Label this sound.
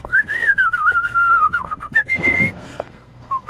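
whistling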